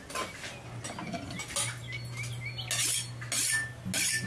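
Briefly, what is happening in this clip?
Cleaver blade being honed on a honing steel: a few metal clinks as the tools are picked up.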